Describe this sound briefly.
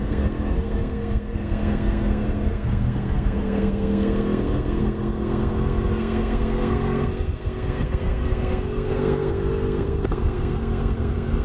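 Yamaha MT-10's crossplane inline-four running through an Akrapovic slip-on exhaust, heard from the back of the moving bike. It cruises with small throttle changes.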